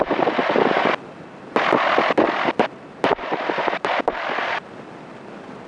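Crackling static over the airplane's headset intercom, cutting in and out in three bursts laced with sharp clicks, then dropping to a low steady hiss about four and a half seconds in.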